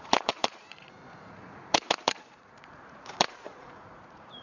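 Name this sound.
air rifle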